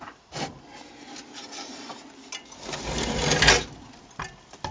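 Rubbing and scraping handling noise with a few light clicks; the loudest part is a scrape lasting about a second, about three seconds in.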